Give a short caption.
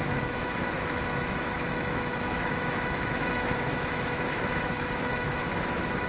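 The model plane's 1600kv electric motor and propeller run at a steady cruise throttle, a constant even whine. Wind rushes over the onboard camera's microphone throughout.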